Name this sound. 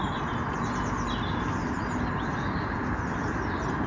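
bird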